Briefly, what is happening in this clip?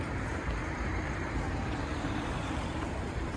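Steady city street traffic noise: a continuous low rumble and hiss of passing road vehicles.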